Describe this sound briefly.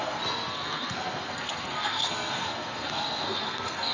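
Basketball game sounds in a large reverberant hall: a basketball bouncing on the hardwood court, with a constant background of voices from players and spectators.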